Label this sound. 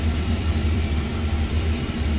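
screw press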